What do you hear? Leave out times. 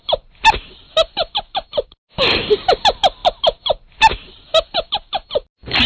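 Squeaky, high-pitched giggling laughter in quick repeated notes, each note falling in pitch, coming in three runs with short breaks between them.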